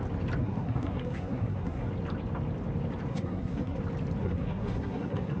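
Canal tour boat's engine running steadily under way: a constant low drone with a steady hum, and wind noise on the microphone.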